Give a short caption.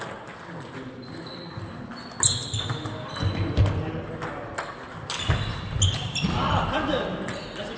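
Table tennis balls clicking off bats and tables in a sports hall: sharp ticks at irregular intervals, over people's voices.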